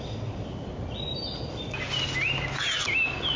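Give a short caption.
A bird chirping in short repeated phrases, over sharp clicks and knocks as gear is handled, including a folding stool's metal legs.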